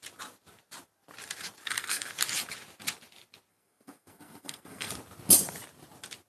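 Pattern paper rustling and crackling as it is handled, in irregular bursts with a sharp, loud crackle about five seconds in.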